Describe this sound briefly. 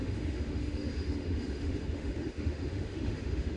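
Loaded coal wagons of a freight train rolling past on steel rails with a steady low rumble.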